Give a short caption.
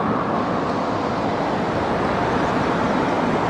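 Steady rumble of road traffic mixed with a distant KiHa 110 diesel railcar approaching, slowly growing louder.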